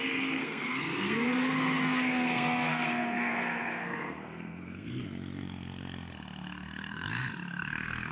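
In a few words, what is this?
snowmobile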